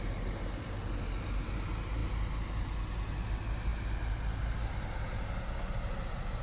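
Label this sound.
truck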